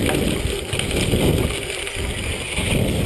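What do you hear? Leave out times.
Mountain bike rolling along a dirt and rock singletrack: a steady rumble of tyres on the trail, with many small rattles and clicks from the bike.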